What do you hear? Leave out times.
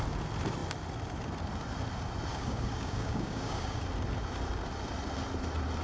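A World Class Fireworks Paparazzi ground fountain burning.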